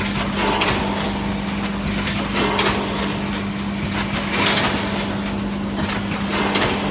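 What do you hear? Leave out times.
Honetop HTL-420C vertical form-fill-seal snack packing machine running: a steady hum under mechanical clatter.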